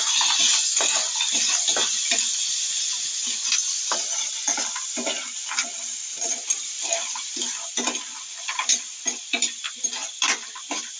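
Freshwater snails in their shells sizzling in a hot frying pan while being stirred with a metal spoon: a steady sizzle, with frequent scrapes and clicks of the spoon and shells against the pan. The sizzle eases a little in the second half.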